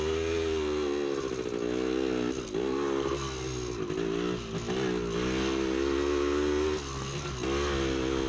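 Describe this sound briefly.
1975 Yamaha DT250B's single-cylinder two-stroke engine running hard on a trail ride, its revs rising and falling again and again as the throttle is worked.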